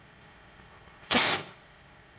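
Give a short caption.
A metal hand tool being fitted to a Honda Cub's clutch: mostly quiet.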